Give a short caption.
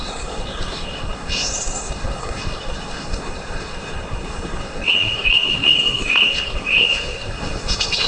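Woodland songbirds singing.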